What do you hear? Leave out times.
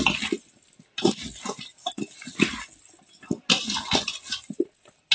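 Raw chicken feet being mixed by hand with a wet spice paste in a steel bowl: irregular wet squishing in uneven bouts, with occasional sharp clicks.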